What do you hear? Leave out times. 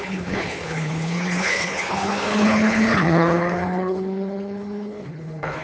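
Rally cars taking a hairpin one after another, each engine revving hard and climbing in pitch through its gears as it accelerates away, the pitch dropping at each upshift.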